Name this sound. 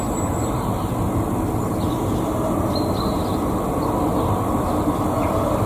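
magpie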